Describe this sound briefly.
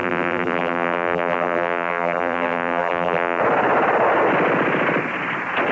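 Machine-gun fire in long, rapid, continuous bursts.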